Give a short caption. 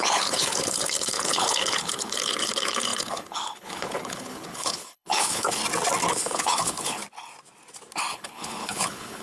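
Heater hose fittings being worked off the heater core pipes at the firewall by hand, with irregular clicks, scrapes and rubbing of rubber and plastic on metal.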